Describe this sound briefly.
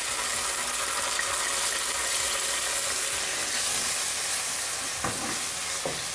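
Chopped onions and tomato paste sizzling steadily in a hot frying pan while a wooden spatula stirs them.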